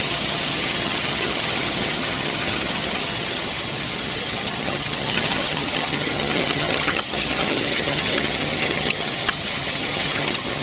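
Heavy rain pattering on a car's roof and windows, heard from inside the cabin as a steady hiss, with sharper individual drop hits from about halfway through.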